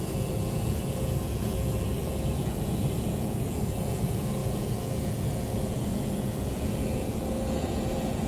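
Steady cabin drone of a small airliner heard inside its lavatory: a low engine and airflow rumble with a constant hum.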